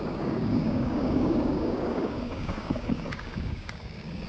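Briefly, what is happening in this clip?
Mountain bike rolling down a dirt singletrack: a steady rumble of tyres and wind on the microphone, with frequent short clicks and rattles from the bike over bumps.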